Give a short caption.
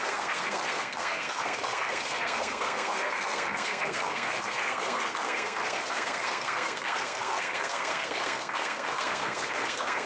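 Audience applauding steadily and without a break, with a few voices heard through the clapping.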